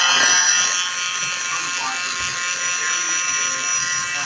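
A toy train's small electric motor running, a steady high buzzing whine.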